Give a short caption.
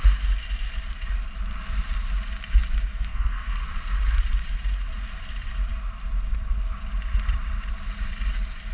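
Wind buffeting the microphone of a skier's camera during a downhill run, a gusty low rumble over the steady hiss and scrape of skis on packed, groomed snow.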